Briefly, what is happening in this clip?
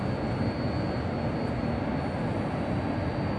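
Steady running noise of an E5 series Shinkansen train at the platform, with a thin high tone held throughout.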